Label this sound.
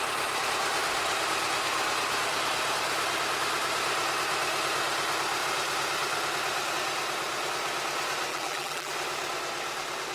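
diesel locomotive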